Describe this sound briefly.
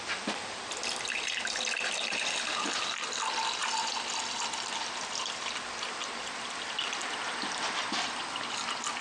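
Borax solution pouring in a thin stream from a stainless steel pot into a drinking glass.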